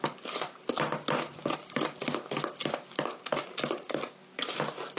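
Wooden spatula stirring a wet batter of grated apple and beaten egg in a stainless steel mixing bowl: irregular scrapes, clicks and wet slaps against the metal, several a second, with a short pause about four seconds in.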